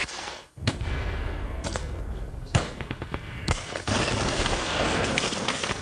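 Gunshots: sharp single shots about a second apart, then a dense, continuous din of noise from about three and a half seconds in.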